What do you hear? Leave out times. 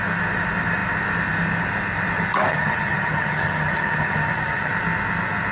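A steady hum of several held tones.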